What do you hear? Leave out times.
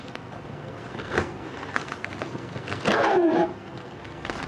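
Busy market background noise with scattered clicks and rustles of clear plastic food containers being handled.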